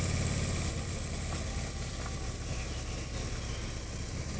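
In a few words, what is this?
motorcycle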